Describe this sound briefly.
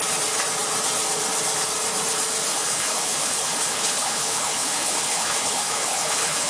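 Steam-powered circular sawmill running: the large circular saw blade spins and its belt-and-pulley drive and log carriage clatter steadily as a squared timber is fed through the blade.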